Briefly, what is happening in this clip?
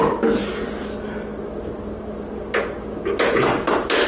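A spoon knocking against metal bakeware while cupcake batter is portioned out.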